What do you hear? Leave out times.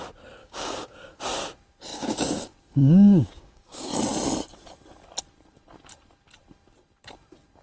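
A person slurping hot instant ramen noodles.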